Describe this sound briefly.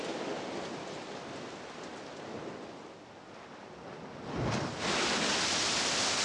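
Storm noise of rain and wind.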